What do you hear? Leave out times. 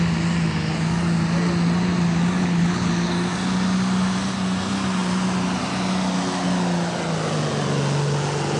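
Turbocharged diesel engine of a Ford light pro stock pulling tractor running hard under full load as it drags the sled.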